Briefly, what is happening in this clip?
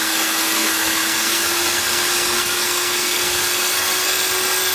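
Electric drill with a keyed chuck switching on and running with a steady motor whine.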